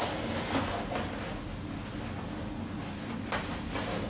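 Trench coat buttons being fastened by hand: two sharp clicks about three seconds apart, with faint rustling of the coat fabric in between.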